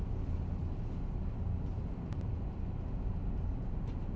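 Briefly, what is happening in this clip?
Inside a KiHa 54 diesel railcar: the steady low drone of its diesel engines.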